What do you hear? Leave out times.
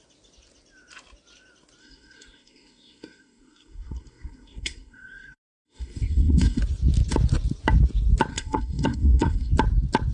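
A cleaver chopping a bell pepper on a wooden cutting board.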